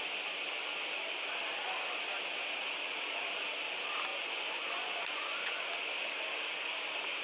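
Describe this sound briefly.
Steady hiss.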